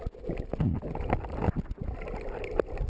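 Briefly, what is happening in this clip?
Underwater sound picked up by a camera held below the surface while snorkeling.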